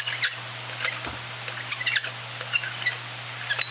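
Brass end cap being unscrewed by hand from a brass tube: a run of short, irregular squeaks and clicks as the metal threads turn.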